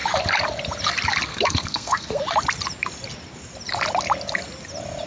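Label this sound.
dripping water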